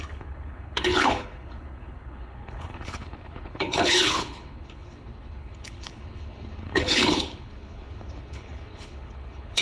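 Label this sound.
ladle and wok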